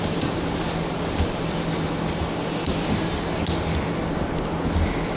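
Small magnetic balls clicking as they snap together under the fingers: about five sharp, isolated clicks, spread irregularly, over a faint steady hum.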